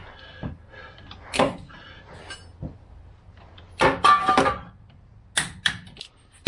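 Wrench ratcheting and clicking in short runs, with metallic clinks, as the Dana 44 differential bearing cap bolts are torqued down. The busiest run of clicks comes a little past the middle.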